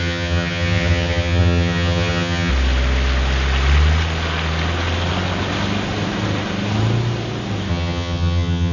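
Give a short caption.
Pickup truck engines running off-road, the engine pitch shifting in steps several times as the revs and gears change.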